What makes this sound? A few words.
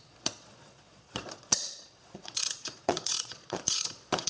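ratchet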